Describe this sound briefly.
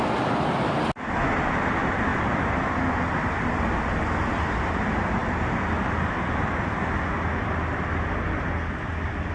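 Steady city road traffic: cars running and passing.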